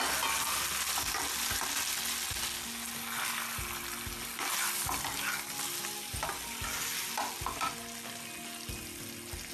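Chilli chicken being stir-fried in a non-stick kadai: fried chicken pieces tossed with onion and capsicum in sauce, sizzling, while a wooden spatula scrapes and knocks against the pan in short, irregular strokes.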